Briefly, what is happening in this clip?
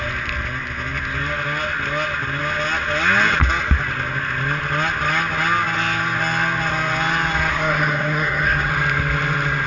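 Ski-Doo MXZ 670 snowmobile's two-stroke twin running through an aftermarket Walker silencer while riding, revving up and easing off several times. A few sharp knocks stand out over the engine.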